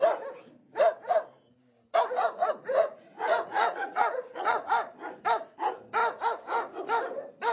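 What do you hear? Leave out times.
Several dogs in shelter kennel runs barking over and over, many barks overlapping.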